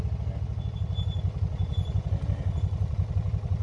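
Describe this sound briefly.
Can-Am motorcycle's engine running under way, a steady low rumble.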